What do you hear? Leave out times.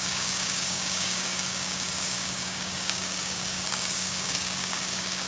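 Sliced mushrooms, onion and minced garlic sautéing in oil in a nonstick frying pan: a steady, even sizzle, with a few faint scrapes of the spatula stirring them.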